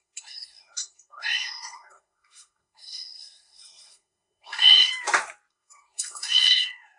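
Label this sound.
kitten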